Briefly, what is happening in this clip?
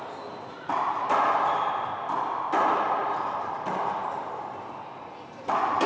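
Racquetball rally: the hollow rubber ball cracking off racquet strings and the court walls, a dozen or so sharp hits, often in quick pairs, each ringing out in the enclosed court's echo.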